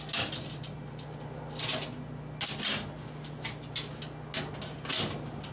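Thin metal chimera poles clicking and clinking as they are pushed into their slots on the Fresnel lens ring frame: a few sharp metallic taps with quieter handling between, the loudest about two and a half seconds in and again about four and a half seconds in.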